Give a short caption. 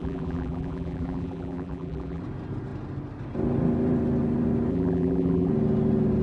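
Heavy truck's diesel engine running under way with a steady low drone.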